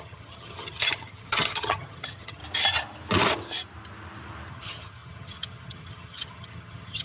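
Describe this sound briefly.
Camping cook kit being unpacked and handled on a plastic tray.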